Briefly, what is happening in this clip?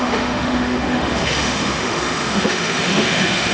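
Network Rail test train led by Class 73 electro-diesel locomotive 73964 passing at speed. Wheel clicks over the rail joints grow louder as it approaches.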